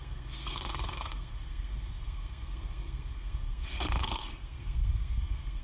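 A young girl snoring in her sleep: two snores about three seconds apart, over a steady low rumble.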